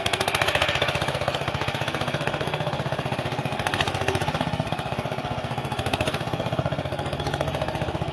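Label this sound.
tractor engine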